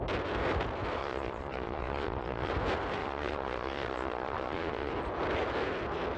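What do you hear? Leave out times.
Wind buffeting a phone's microphone: a steady, loud rumble that covers almost everything else.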